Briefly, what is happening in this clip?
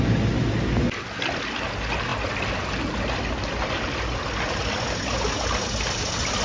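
Distant aircraft passing high overhead, a steady even rushing noise.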